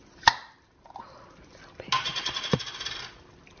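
A glass jar of pasta sauce being handled and opened: a sharp click about half a second in, then about a second of rough, rasping scraping from the lid.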